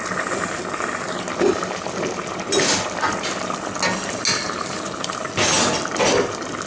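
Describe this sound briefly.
Stew simmering in a stainless steel pot, with a steady bubbling hiss.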